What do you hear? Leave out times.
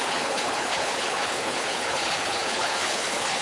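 Steady rushing drone of a car ferry under way: engine hum beneath the churn of water, unchanging in level.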